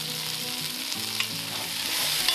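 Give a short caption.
Venison cubes sizzling in hot olive oil in a cast iron Dutch oven as they brown, with a few light clicks of metal tongs against the pot.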